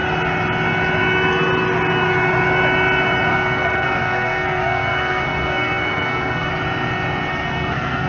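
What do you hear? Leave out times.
Cat asphalt paver running steadily while laying asphalt.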